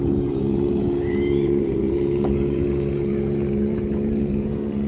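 An engine running steadily at an even speed, a loud, constant hum.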